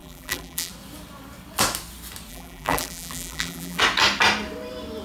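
Tarot cards handled and set down on a wooden table: a few sharp, separate taps and slaps, then a quick run of three louder ones about three and a half seconds in.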